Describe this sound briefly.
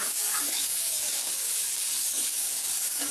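Freshly added sliced onions sizzling steadily as they fry in hot oil in a metal kadhai, with a metal spatula scraping and clinking against the pan as they are stirred. This is the onions being sautéed in the tempering until they turn pink.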